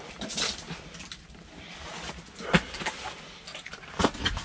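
Handling noise inside an ice-fishing shelter: fabric rustling and several sharp knocks and clicks as gear and a bucket are moved about.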